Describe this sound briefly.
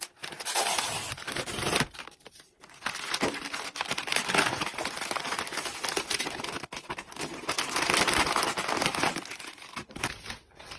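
Kraft-paper mailer bag crinkling and tearing as it is opened by hand and the items inside are pulled out, with plastic wrapping rustling. The handling comes in bouts.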